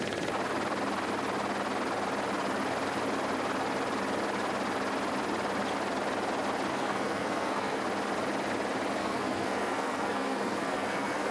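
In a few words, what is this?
helicopter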